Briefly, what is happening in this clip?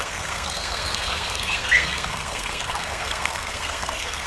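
A river or stream flowing steadily, with birds calling over it.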